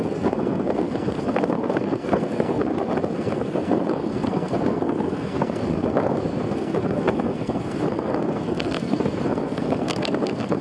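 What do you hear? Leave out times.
Steady wind buffeting a handlebar-mounted phone's microphone on a moving bicycle, a continuous loud rushing rumble.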